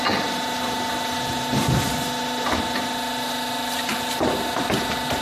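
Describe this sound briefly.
Wooden frame rails knocking and clattering as they are set into a hydraulic A-frame clamping press.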